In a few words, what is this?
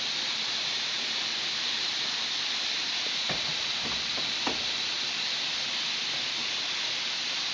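hiss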